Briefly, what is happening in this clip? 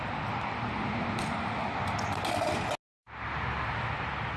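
BMX tyres rolling on concrete with wind on the microphone, a steady rushing noise.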